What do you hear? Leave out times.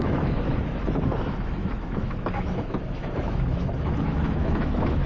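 A 4x4 being driven over desert sand, heard from inside the cabin: a steady low engine and drivetrain rumble with wind noise on the microphone and occasional knocks and rattles from the body.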